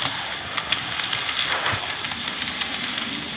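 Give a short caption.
Bachmann N-scale model train running on its track: a steady faint hiss of motor and wheels with scattered small clicks.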